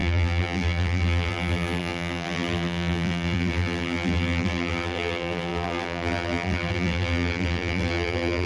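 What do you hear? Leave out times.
Class 390 Pendolino electric train pulling away and rolling past, with a steady electric hum and frequent clicks of its wheels over rail joints.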